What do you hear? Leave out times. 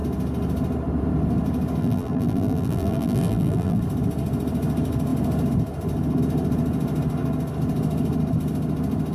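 Route bus engine running with a steady low hum, heard from inside the bus cabin, its pitch shifting a little now and then as it drives.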